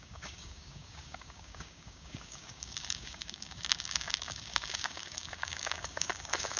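Basted chicken roasting on a stick over embers, its skin and dripping glaze crackling and sizzling in rapid irregular pops that grow louder and denser about two and a half seconds in.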